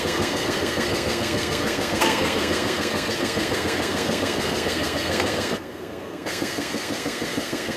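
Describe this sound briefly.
Steady machinery hum of a battery assembly line.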